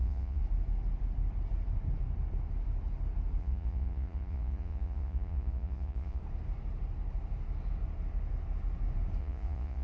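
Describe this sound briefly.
Steady low rumble of a ship's engine on the water, mixed with uneven wind buffeting on the microphone and a faint steady hum above it.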